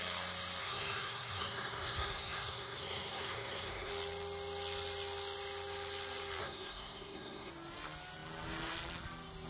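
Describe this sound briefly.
Radio-controlled model helicopter flying: a steady rotor-and-motor drone with a high whine.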